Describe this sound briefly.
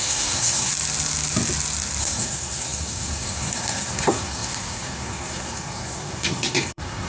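Hot aluminium pot of vegetables sizzling as water is poured in.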